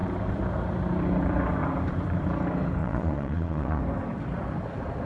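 Steady low engine drone of a boat underway, heard from aboard, with a held low hum and no breaks.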